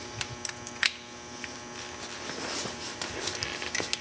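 Light metallic clicks and taps from an ATV rear brake caliper, its pins and brake pads being handled and fitted back into place. The clicks are scattered, more frequent near the end, over a steady electrical hum.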